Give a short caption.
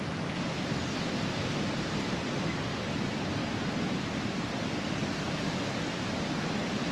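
Steady rushing outdoor ambient noise, even throughout with no distinct events.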